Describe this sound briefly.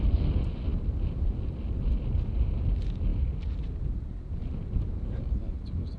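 Wind buffeting the microphone throughout.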